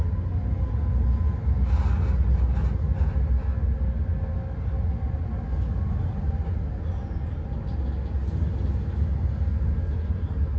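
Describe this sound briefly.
Newag Dragon electric locomotive running along the line.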